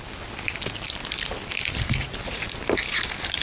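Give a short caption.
Hook-and-loop (Velcro) straps being pulled apart and handled by hand: irregular scratchy rips and rustles.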